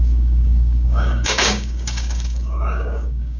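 Reptile soil poured from a cup into an empty clear plastic tub: a short rush of soil landing on plastic about a second in, over a steady low hum.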